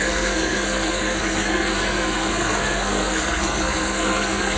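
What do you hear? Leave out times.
CNC machining center running a cut on metal parts under flood coolant: a steady hum with a constant high hiss that holds level throughout.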